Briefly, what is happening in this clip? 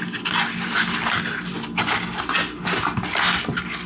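Handling of a leather pen pouch as a notebook is slipped into its inner pocket: irregular soft scrapes, rustles and light taps of leather and paper.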